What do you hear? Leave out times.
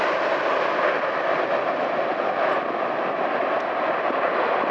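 Boeing 757-200's twin jet engines at takeoff power as it rolls, lifts off and climbs out: a steady high whine over a broad roar.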